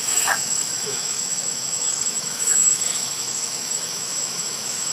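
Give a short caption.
Steady high-pitched insect chorus from the surrounding forest, a continuous shrill drone.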